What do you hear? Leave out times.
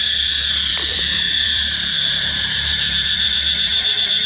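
A steady, high-pitched insect chorus droning without a break.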